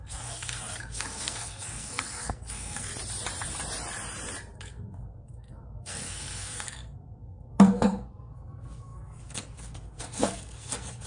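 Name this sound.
spray paint can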